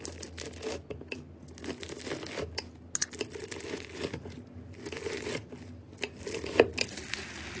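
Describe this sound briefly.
Slime being cut, pressed and pulled apart by hand, including foam-bead slime: sticky crackling, crunching and wet squishing.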